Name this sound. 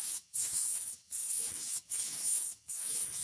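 spray gun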